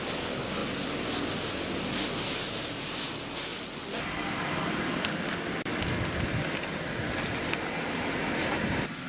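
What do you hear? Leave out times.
Jaguar XJ40's straight-six engine idling after a cold start.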